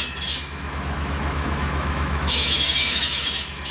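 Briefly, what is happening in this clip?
Tractor-mounted buzz saw (cordwood saw), its big circular blade driven by a Kubota B7100's three-cylinder diesel engine running at a steady speed, cutting tree branches into firewood. Each cut is a brief burst of high-pitched noise over the steady hum, about seven in all.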